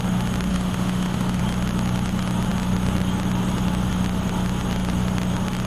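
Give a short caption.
Steady hiss with a low, constant electrical hum: the background noise of a broadcast audio feed, with no voices on it.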